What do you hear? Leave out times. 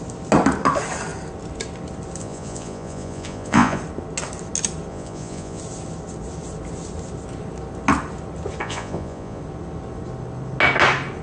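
Cans of mackerel being opened with a hand can opener and emptied into a plastic bowl: a string of separate metal clicks and knocks.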